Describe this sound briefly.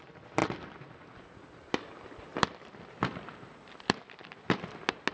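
Fireworks display.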